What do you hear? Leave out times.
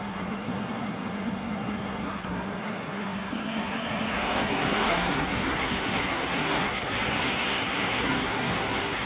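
A Shinkansen bullet train running through the station at speed without stopping.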